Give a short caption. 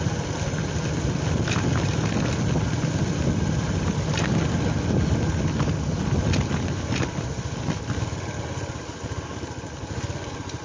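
Motorcycle engine running at low speed while riding over a rough dirt track, with scattered knocks from the bumps.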